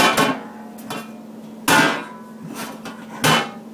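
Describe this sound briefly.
Lid of a stainless steel step trash can banged by a toddler's hands and a plastic teething toy.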